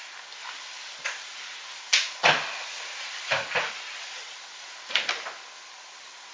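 Handling of a wooden-handled folding knife: a scatter of sharp clicks and light knocks, the loudest two close together about two and a half seconds in, fitting the knife being set down on the table.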